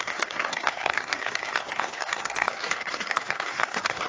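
Studio audience applauding: a dense, steady clatter of many hands clapping.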